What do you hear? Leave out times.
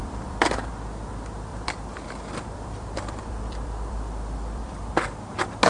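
Skateboard wheels rolling on asphalt with a steady low rumble, broken by about a dozen sharp, irregular clacks of the board's tail and wheels striking the ground as freestyle tricks are landed.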